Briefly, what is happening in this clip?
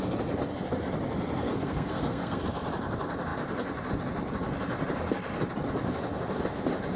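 Passenger train coach running along the line, its wheels clicking over the rail joints above a continuous rumble, heard through an open carriage window.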